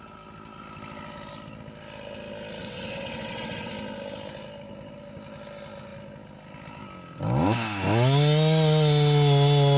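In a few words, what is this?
chainsaw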